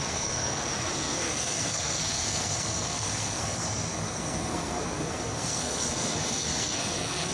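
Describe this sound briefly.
Radio-controlled tricopter's electric motors and propellers whining as it flies overhead, the pitch sliding up and down as it turns and changes throttle, mixed with wind noise on the microphone.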